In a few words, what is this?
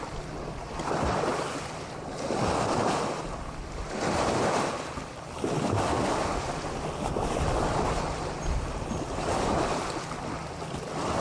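lake waves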